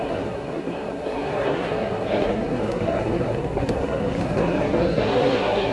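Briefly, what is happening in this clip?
Wind rushing over the camera microphone of a paraglider in flight, a steady roar that swells and eases.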